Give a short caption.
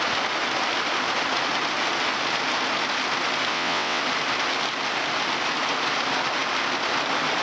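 Heavy downpour at night.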